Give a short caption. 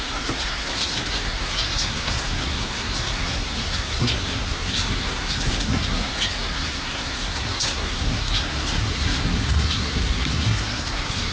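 Steady heavy rain of a summer thunderstorm falling on hard surfaces, with many close drops pattering sharply. Low rolls of thunder rumble through it several times.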